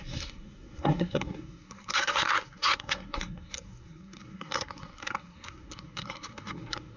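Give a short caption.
A freeze-dried meal pouch crinkling and crackling as it is handled and its zip seal pressed shut, with hot water just poured in to rehydrate the meal.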